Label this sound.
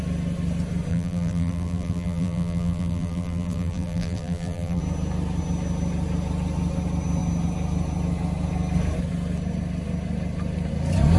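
car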